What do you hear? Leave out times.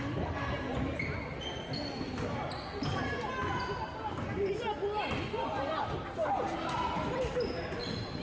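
A basketball being dribbled on a hardwood gym floor during a game, with players and spectators talking and calling out throughout, all echoing in a large gymnasium.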